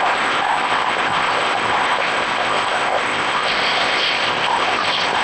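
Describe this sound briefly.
Small waterfall trickling steadily over rock into a shallow pool, with many small sharp clicks and splashes as a Coues whitetail buck laps water.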